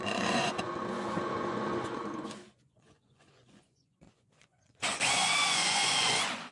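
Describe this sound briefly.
Wooden blank spinning on a belt-driven lathe, the motor running steadily while a hand-held turning tool scrapes and cuts the wood with many small clicks.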